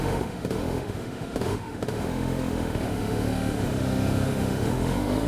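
Trials motorcycle engine running and revved, its pitch rising and falling several times while the bike is held with its front wheel against a rock step.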